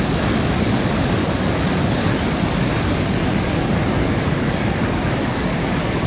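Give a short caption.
Steady rushing of a waterfall on a creek, an even, loud wash of falling water with no change.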